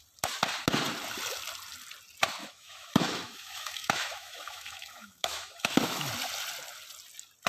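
Long wooden poles slapping down hard on shallow pond water, struck repeatedly at irregular intervals, each strike a sharp smack followed by splashing. This is traditional fish-driving: the water is beaten to chase the fish forward into a net.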